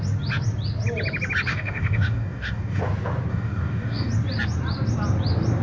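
Sooty-headed bulbuls chattering in breeding condition: runs of short, quick high chirps, with a fast rattling trill about a second in, and another run of chirps near the end.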